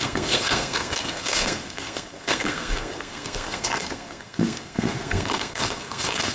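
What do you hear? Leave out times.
Yu-Gi-Oh trading cards sliding and flicking against each other as a stack is thumbed through, card by card: a faint, irregular run of short scrapes and clicks.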